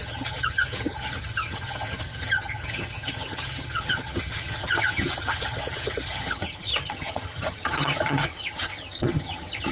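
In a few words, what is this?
poultry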